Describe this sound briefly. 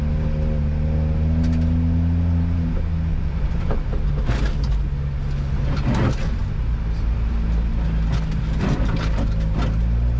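Ford Fiesta ST engine heard from inside the cabin, pulling at steady revs on a loose gravel road.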